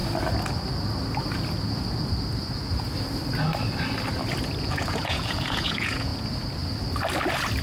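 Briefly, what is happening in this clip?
Insects droning steadily at one high pitch, with scattered splashes and sloshing of water.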